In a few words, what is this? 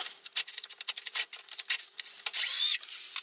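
screwdriver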